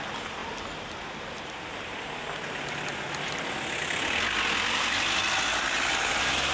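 Outdoor street noise, then a motor vehicle passes close by from about four seconds in, its engine rumble and tyre noise becoming the loudest sound.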